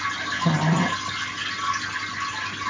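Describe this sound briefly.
Sleeping pug snoring faintly.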